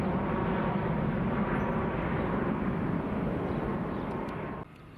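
Jet airliner engines, a loud low rumble that slowly fades, then cuts off abruptly near the end.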